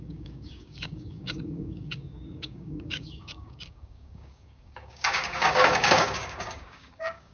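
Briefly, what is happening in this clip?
Kitchen utensils and dishes being handled during food preparation.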